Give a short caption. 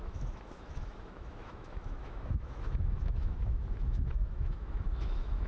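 Wind buffeting the camera's microphone outdoors, a loud low rumble that rises and falls in gusts.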